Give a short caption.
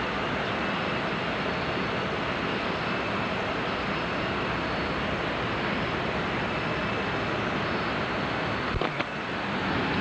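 Steady jet aircraft engine noise, an even rush with a faint high whine over it.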